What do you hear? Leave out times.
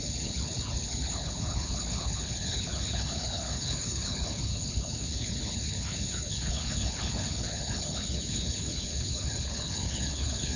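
Early-morning rural ambience: roosters crowing faintly now and then over a steady high chirring of insects and small birds.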